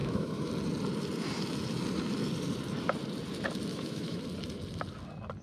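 Pancakes frying in butter in a camp frying pan, sizzling steadily, with a few light clicks as a plastic spork works the pan. The sizzle fades near the end.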